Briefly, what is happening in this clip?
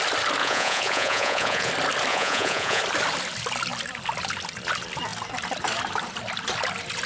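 A stream of water pouring into a metal basin while hands slosh and rub raw shrimp in it.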